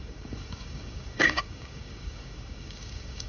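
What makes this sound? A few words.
plastic container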